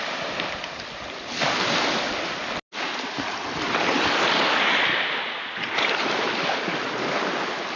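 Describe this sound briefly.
Steady rushing of wind and surf on a beach. It plays in short clips joined by abrupt cuts, with two brief dropouts.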